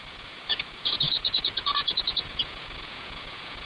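A faint, quick run of about a dozen short, sharp clicks lasting about a second and a half, with a single click just before it and another just after.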